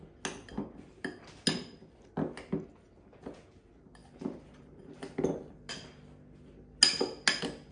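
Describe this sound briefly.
Metal utensil clinking and knocking against a glass bowl while mashing and mixing potato.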